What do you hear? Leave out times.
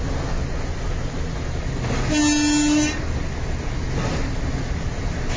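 Locomotive horn.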